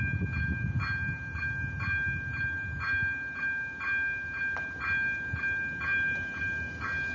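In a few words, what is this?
crossing bell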